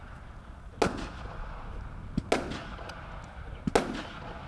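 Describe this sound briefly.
A 36-shot, 20 mm firework cake firing shot after shot.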